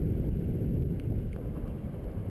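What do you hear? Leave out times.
Wind buffeting the microphone of a camera on a moving bicycle.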